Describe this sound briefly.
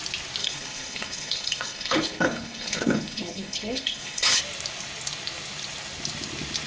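Potato pieces frying in hot oil in a kadhai, a steady sizzle, while a metal slotted spoon scoops them out, with several sharp clanks and scrapes of the spoon against the pan and a steel plate.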